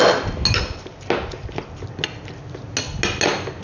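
Light clinks and knocks of a metal spoon against a ceramic bowl and kitchen worktop: a short scrape near the start, then a scatter of small, sharp ticks.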